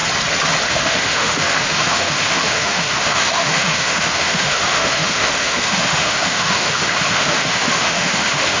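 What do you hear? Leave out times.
Garden waterfall of red Welsh sandstone pouring into a pond, with water splashing down two cast granite Flowform cascades: a steady, even splashing and trickling that stays mostly high and bright.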